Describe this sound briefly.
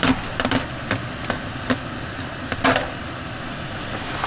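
Popcorn kernels popping inside a lidded metal mess tin held over a small burner.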